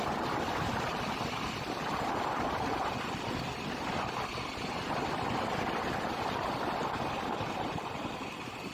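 Steady wind rush on the microphone mixed with the rumble of a vehicle moving along a rough dirt road.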